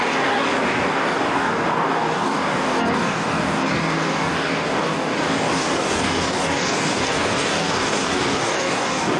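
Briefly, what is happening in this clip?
Diesel engines of crawler excavators running steadily as the machines work.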